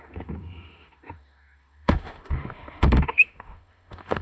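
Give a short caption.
Handling noise from a camera being carried and moved: about five sharp knocks and thumps.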